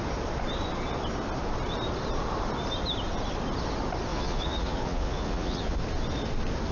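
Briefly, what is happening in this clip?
Outdoor winter ambience.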